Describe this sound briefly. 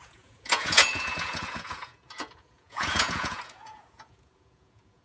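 Harbor Freight Predator 6.5 hp single-cylinder small engine being pull-started on its recoil starter.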